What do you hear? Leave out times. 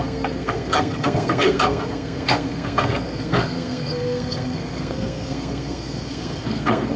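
Kobelco SK200-8 hydraulic excavator's diesel engine running steadily under digging load.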